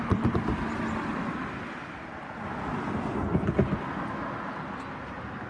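Road traffic passing, a steady rush of tyre and engine noise that swells a little near the middle, with two short clusters of close knocks about half a second in and again around three and a half seconds.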